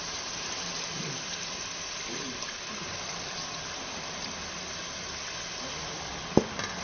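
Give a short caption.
Crinkle-cut fries deep-frying in hot oil, a steady sizzle, with several sharp clinks of a metal slotted skimmer scattered through it.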